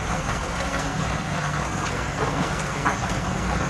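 Steady low rumble and hiss of background noise, with a few faint ticks.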